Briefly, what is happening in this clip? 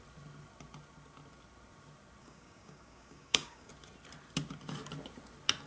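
Scattered sharp clicks and light handling noise from a carbon monoxide detector's circuit board as its transformer wires are cut free.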